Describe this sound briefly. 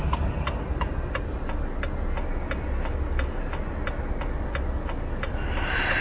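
Volvo FH truck's turn indicator clicking in an even, regular rhythm over the low rumble of the diesel engine in the cab.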